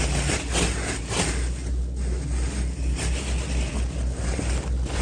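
Shopping bag rustling and crinkling as DVD cases are handled and put into it, with a sharp crinkle about a second in. A steady low hum runs underneath.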